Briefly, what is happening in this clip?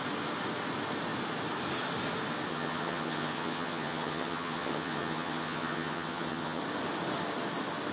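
CNC lathe turning a large metal roll, its tool cutting into the surface.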